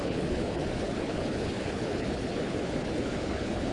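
Steady rumble of ocean surf breaking on the beach, mixed with wind on the microphone.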